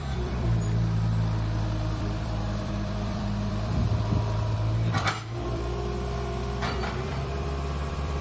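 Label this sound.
telehandler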